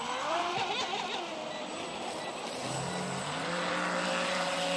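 Radio-controlled speedboat's electric motor whining as it runs across the water, its pitch swinging up and down early on, then holding steadier in the second half.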